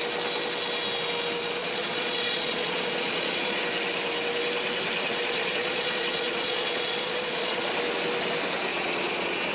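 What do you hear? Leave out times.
Frick 00 circular sawmill blade cutting through a southern yellow pine log: a loud, steady rush of sawing with a constant tone running through it, over the running power unit that drives the mill.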